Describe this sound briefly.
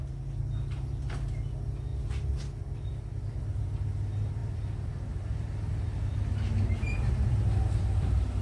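Glass-lidded pan of curry heating toward the boil.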